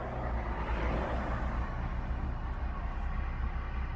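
Engine and tyre noise heard inside the cab of an older vehicle driving at low speed: a steady low rumble with road hiss.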